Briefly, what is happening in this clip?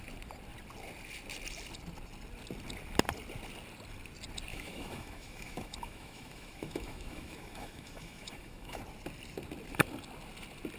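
Kayak paddling: the double-bladed paddle dipping and splashing, with scattered sharp knocks of the paddle against the plastic hull over lapping water.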